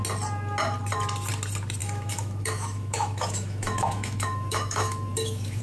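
Metal fork whisking beaten egg with chopped vegetables in a white bowl: quick irregular clinks and scrapes of the tines against the bowl, some strikes leaving the bowl ringing briefly.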